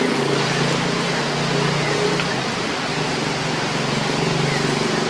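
Steady outdoor background hum under a constant hiss, with a few faint short chirps.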